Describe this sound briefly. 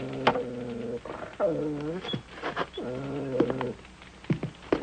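A dog growling in four long spells, with short knocks and scuffles between them.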